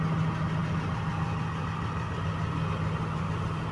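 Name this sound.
diesel train engine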